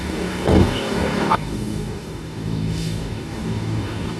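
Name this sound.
vehicle engine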